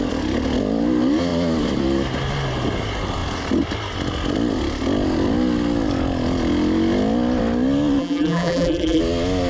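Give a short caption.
Enduro dirt bike engine heard from the rider's helmet, revving up and dropping back again and again as the rider accelerates, shifts and slows over rough track.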